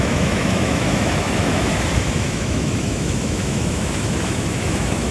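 Surf from a big set of ocean waves breaking on the beach, a steady wash, with wind rumbling on the microphone.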